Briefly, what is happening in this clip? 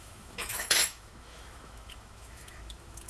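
Stainless steel tray clattering as it is handled and set down.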